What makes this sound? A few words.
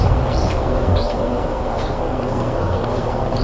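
bird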